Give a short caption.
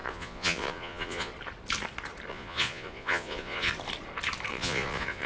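Close-miked chewing and biting of oven-baked chicken drumsticks, with many irregular wet smacks and clicks as meat is pulled off the bone.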